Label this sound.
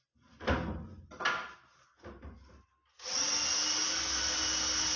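electric drill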